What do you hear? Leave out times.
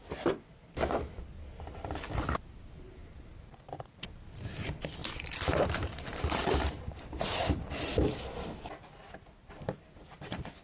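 Plastic wrap and packaging tearing and crinkling as a Pokémon card Elite Trainer Box is unwrapped. The sound comes in several irregular bursts with quieter handling between them, and there are a few sharp crackles.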